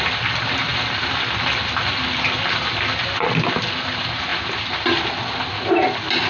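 Bean sprouts and dried anchovies sizzling steadily in a hot wok, with a few sharp clicks and scrapes of a metal spatula against the pan about halfway through and near the end.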